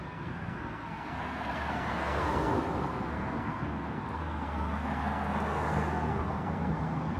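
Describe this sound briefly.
Cars passing on a nearby street.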